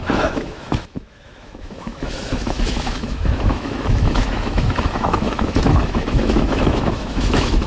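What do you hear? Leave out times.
Mountain bike ridden down a wet dirt trail.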